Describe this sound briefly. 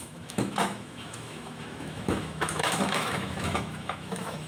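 Brown wrapping paper being folded and crinkled around a parcel, and packing tape pulled off a handheld tape dispenser and pressed down, with several rasping tape pulls among scattered taps and crackles.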